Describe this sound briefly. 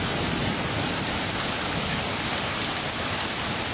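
Steady rain falling, with low rolls of thunder now and then.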